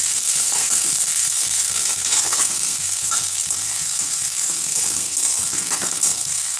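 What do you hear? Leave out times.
Chopped onion and green chillies sizzling in hot oil in a metal kadhai while being browned, stirred with a metal spatula that scrapes and clicks against the pan now and then. The sizzle slowly dies down.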